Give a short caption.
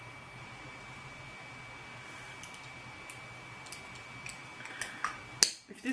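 Light clicks and clinks of small makeup items and packaging being handled on a table, over a faint steady hiss with a thin high whine.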